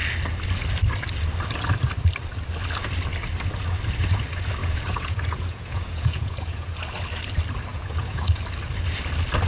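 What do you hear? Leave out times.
Choppy water sloshing and slapping against a kayak's hull, with swelling washes of spray, a steady low wind rumble on the microphone, and a few sharp knocks.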